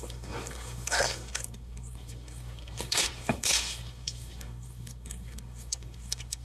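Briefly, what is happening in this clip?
A steady low electrical hum with scattered small, sharp clicks and ticks as connectors, a thin probe and a hand tool are worked into a damaged android's head.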